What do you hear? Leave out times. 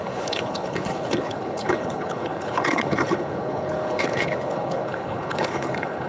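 Scattered light metal clicks and clinks of a socket wrench with extension being handled on the scooter's exhaust mounting bolts.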